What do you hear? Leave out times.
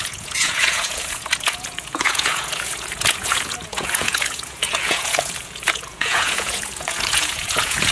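Hands squishing and kneading raw beef tongue pieces in a wet spice paste in a metal basin: irregular wet squelches and slaps with many short sharp clicks.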